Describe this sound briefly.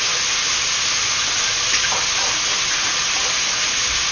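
Beef liver strips and green pepper sizzling steadily as they fry in oil in a pan, with a few short sharp knocks.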